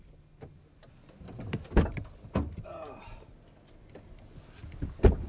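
Car doors being opened and people getting into a car: a series of sharp clicks and knocking thumps from the door latches, seats and bodywork.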